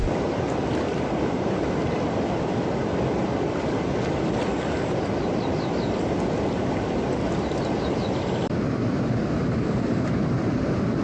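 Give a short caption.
River water running over a shallow stony bed: a steady rushing noise.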